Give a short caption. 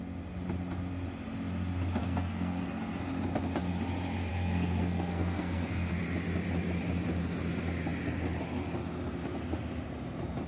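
Diesel multiple unit trains.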